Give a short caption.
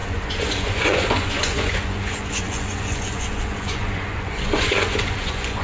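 A hand stirring dry puffed rice in a pot, giving a few soft rustles, over a faint steady low hum.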